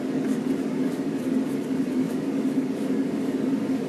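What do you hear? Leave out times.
A flat brush scrubbing and dabbing oil paint onto a linen panel.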